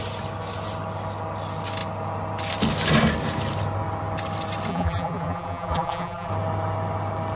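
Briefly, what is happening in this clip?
A foil-lined baking tray scrapes and rattles as it is pushed along a wire oven rack.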